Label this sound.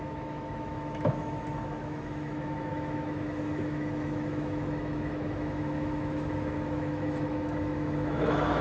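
lathe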